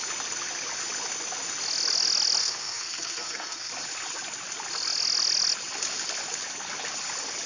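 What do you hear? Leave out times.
Forest ambience: a steady high-pitched chorus of calling animals.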